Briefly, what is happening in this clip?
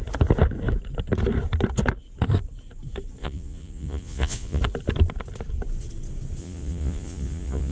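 Low rumble of a vehicle crawling along a rough forest track.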